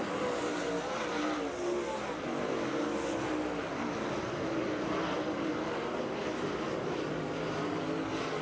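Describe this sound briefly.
A pack of dirt late model race cars at racing speed, their V8 engines running hard. Several engine notes overlap, each rising and falling in pitch as the cars accelerate out of the corners and pass by.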